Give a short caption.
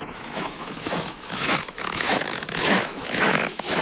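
Footsteps crunching in wind-packed snow, getting louder as the walker comes closer, with a bag dragged over the snow behind him on a rope.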